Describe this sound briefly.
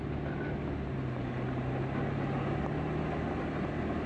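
Ford F-350 Power Stroke diesel engine running steadily while the truck drives on a snowy road, towing a trailer, with tyre and wind noise over a low engine hum.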